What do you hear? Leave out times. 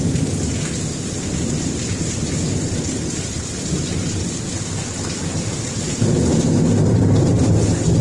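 Thunderstorm: steady heavy rain hissing throughout.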